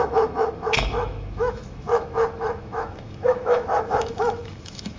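A dog barking in quick runs of short barks, several a second, falling off near the end. There is a single sharp knock about half a second in.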